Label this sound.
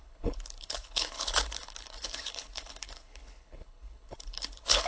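foil wrapper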